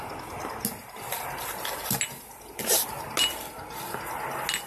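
Scattered light clicks and clinks of small hard objects being handled and set down, about six spread irregularly, two of them with a brief ringing tone.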